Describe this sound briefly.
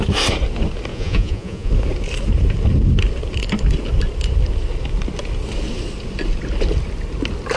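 Wind rumbling on the microphone and water sloshing around a small inflatable boat, with a few short shouts and scattered knocks.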